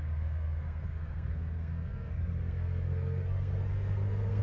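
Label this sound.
car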